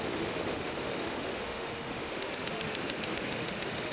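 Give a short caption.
Steady wind noise rushing over the microphone of a camera descending under a parachute.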